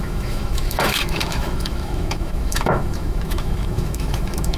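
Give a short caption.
Plastic parts of a transforming robot figure being handled and worked to fold and clip together: scattered small clicks and rattles.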